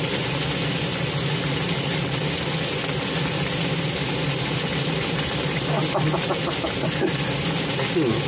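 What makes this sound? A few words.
chicken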